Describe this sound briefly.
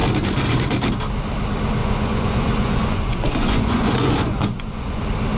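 Heavy vehicle engines running, mixed with scattered knocks and clatters. The sound changes abruptly several times.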